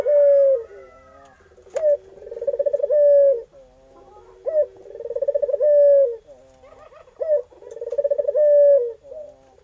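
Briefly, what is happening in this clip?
A young puter Irak collared dove cooing over and over.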